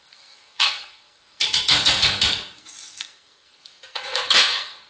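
A metal spoon knocking and scraping against an aluminium cooking pot: a sharp clack about a second in, a quick run of clattering taps around two seconds in, and another clatter near the end.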